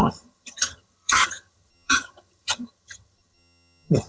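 Close-up chewing by people eating, heard as a handful of short, sharp sounds spread across a few seconds.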